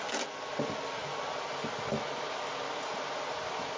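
Handling noise from small objects being moved on a desk: three light knocks and clicks, the loudest about two seconds in, over a steady background hiss.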